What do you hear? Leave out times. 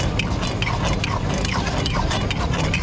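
Flat metal spatula scraping and clattering rapidly and irregularly against an iron karahi (wok) as thick mutton curry is stirred, over a steady low rumble.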